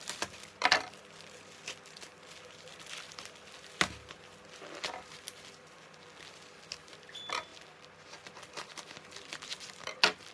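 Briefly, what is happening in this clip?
Black plastic courier pouch being handled and torn open, crinkling, with scattered sharp crackles and taps.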